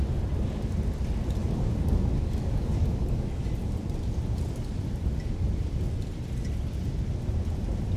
Calle Eduardo Cano, Sevilla, Spain - Rain & Rolling Thunder in Seville
A recording showing that it does actually rain in Seville. The last few the nights have featured thunder & lightning storms, quite tropical as the temperatures rise. Recorded on a balcony sheltered from the rain.
Recorder - Zoom H4N. Microphones - pair of Uši Pro by LOM, technique used; Spaced AB
26 April 2018, ~00:00